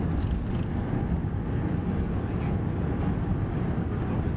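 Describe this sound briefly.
Steady low rumble inside an Airbus A380's cabin as the airliner rolls along the ground after landing.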